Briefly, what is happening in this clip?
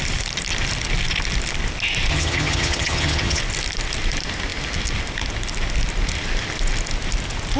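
Skis swishing over snow in irregular surges.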